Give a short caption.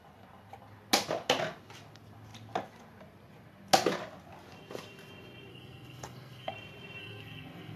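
Partly filled plastic water bottle being flipped again and again, each landing a sharp knock as it hits the Rubik's cube, mat and floor and topples.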